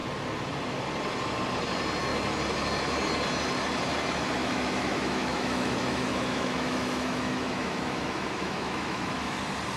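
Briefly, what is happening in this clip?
County Connection transit bus 914 pulling away from a stop.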